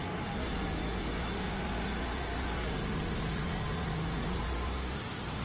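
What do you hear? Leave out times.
Wood-Mizer LT35 sawmill running.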